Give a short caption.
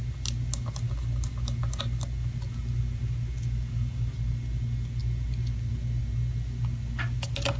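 Small, sparse clicks and ticks of a precision screwdriver and tiny screws being set into the headphone jack bracket of an opened iPod Touch.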